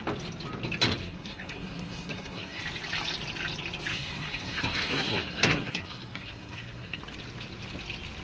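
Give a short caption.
Hot oil sizzling and crackling in iron woks as paneer cubes and vegetables fry.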